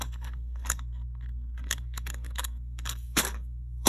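Small plastic toy-brick pieces handled with the fingers on a plastic baseplate: irregular light clicks and taps, a little louder near the end, over a steady low hum.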